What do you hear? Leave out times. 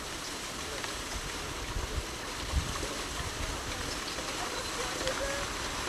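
Steady outdoor noise with wind buffeting the microphone and faint distant voices.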